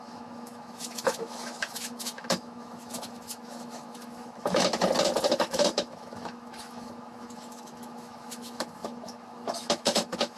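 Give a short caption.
Hand tools clinking, scraping and knocking against a metal power feeder while its mounting base is worked loose. The sounds come in irregular clusters of sharp metallic clicks and longer scrapes.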